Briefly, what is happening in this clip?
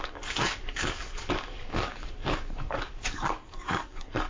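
Crushed ice being bitten and chewed close to the microphone.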